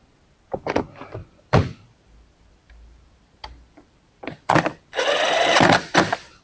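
A few knocks of a plastic generator side panel being fitted, then a cordless drill runs for about a second, driving in a panel screw, followed by a clunk.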